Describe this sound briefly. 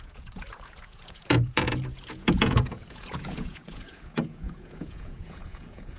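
Canoe paddling with a wooden single-blade paddle: repeated strokes dipping and pulling through the water.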